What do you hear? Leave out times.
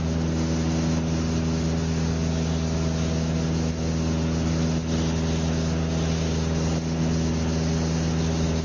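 Piston engine and propeller of a high-wing light aircraft running steadily in flight, heard inside the cabin as an even drone with a constant rush of air.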